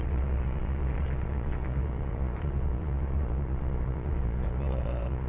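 Steady cab noise of a lorry cruising at motorway speed: a low engine drone with tyre and road rumble.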